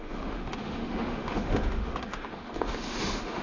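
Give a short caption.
Mountain bike descending a rough trail: tyres clattering over rocks and the bike rattling in quick irregular clicks, over steady wind noise on the microphone.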